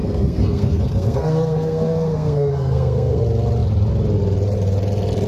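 Car engine running, its pitch rising sharply about a second in, then sinking slowly and settling to a steady note.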